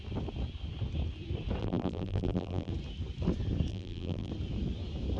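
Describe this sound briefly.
Wind buffeting the microphone in gusts, with domestic pigeons cooing faintly.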